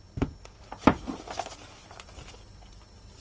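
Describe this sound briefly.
Handling sounds from taping a resin doll: a string of irregular light knocks and taps as the doll and rolls of painter's tape are picked up and set down on the table.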